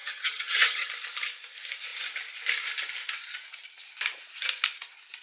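Small folded paper slips crinkling and rustling in the hands as they are crumpled and unfolded: an irregular run of sharp paper crackles.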